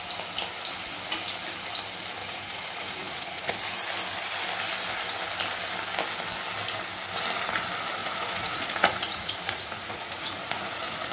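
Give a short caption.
Chicken pieces coated in cornflour batter deep-frying in hot oil in a metal wok.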